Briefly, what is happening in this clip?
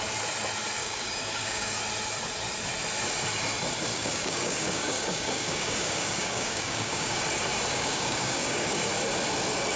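A Class 66 diesel freight locomotive.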